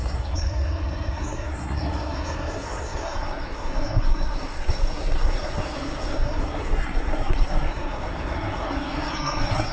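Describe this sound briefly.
A TransPennine Express Class 68 diesel-electric locomotive (Caterpillar V16 engine) approaching with its train: a steady low hum from the locomotive.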